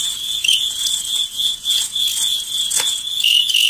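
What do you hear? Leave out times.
Male crickets chirping continuously in a high, pulsing trill.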